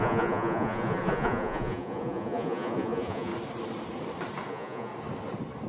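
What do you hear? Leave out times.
Yellow Seibu electric commuter train passing close by, its wheels running loudly on the rails.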